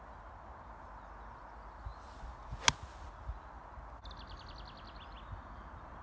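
Golf iron swung and striking the ball off the turf: a brief swish and then one sharp crack of the strike, a little before three seconds in.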